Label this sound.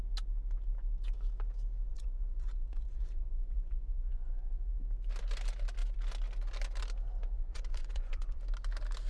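chewing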